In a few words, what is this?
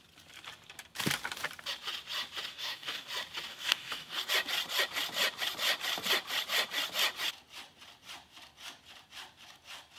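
hand saw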